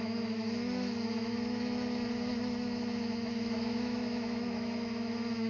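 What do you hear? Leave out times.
Quadcopter's electric motors and propellers whining steadily in flight, heard from the drone's own camera, the pitch dipping and rising slightly a few times as the throttle changes.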